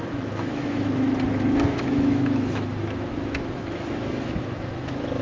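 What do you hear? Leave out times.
Steady low mechanical drone, like an idling engine, with a few faint clicks as the shade's plastic tabs are closed on the window frame.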